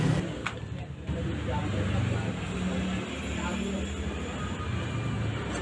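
Hands handling cardboard packaging, with a sharp click less than a second in, over a steady low background rumble and faint voices.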